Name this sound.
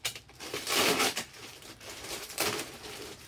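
bubble wrap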